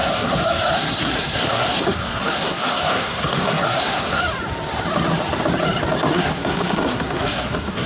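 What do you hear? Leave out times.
Vaterra Ascender RC crawler's electric motor and drivetrain gears whining, the pitch wavering with the throttle as it churns through slushy snow.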